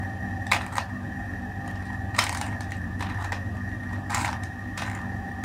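Plastic 2x2 Rubik's cube faces being turned by hand in the R U R' U R U2 R' sequence: faint scattered clicks of the turns, over a faint steady hum.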